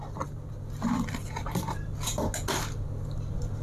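A ceramic dinner plate being handled on a table: a few scattered sharp clicks and knocks, the two loudest close together about two and a half seconds in, over a low steady hum.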